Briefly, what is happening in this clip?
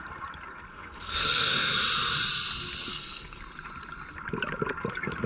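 Scuba diver breathing through a regulator underwater.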